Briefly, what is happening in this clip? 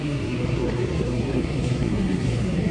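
Sumitomo excavator's diesel engine running steadily, heard from inside the cab.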